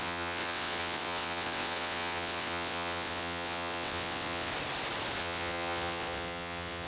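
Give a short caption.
Vehicles wading through deep street floodwater in a downpour: a dense, steady rush of splashing water and rain, with engine hum underneath.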